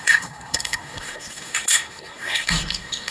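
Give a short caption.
Stainless-steel kitchen vessels and a steel ladle clinking: a few sharp metal taps.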